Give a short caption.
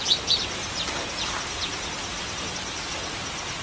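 Steady rain falling on leafy shrubs and a wet dirt path, with birds chirping over it.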